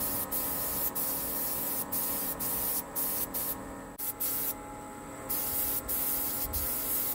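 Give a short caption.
Air-driven gravity-feed paint spray gun hissing in repeated bursts as the trigger is pulled and released.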